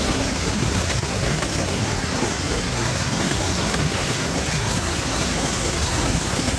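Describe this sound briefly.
Loud, steady rushing of wind buffeting the microphone.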